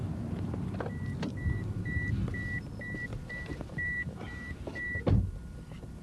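Car's warning chime beeping at an even pitch, about two short beeps a second, for around four seconds. It stops just before a single thump near the end.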